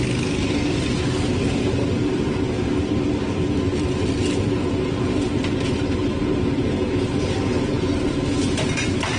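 Steady low rumble of street background noise with a steady hum in it. Near the end come a few quick metal clinks as a ladle knocks against soup bowls.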